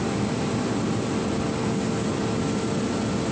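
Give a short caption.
Heavy forging-press machinery in a steelworks forge shop running with a loud, steady roar and a constant hum underneath, with no separate blows.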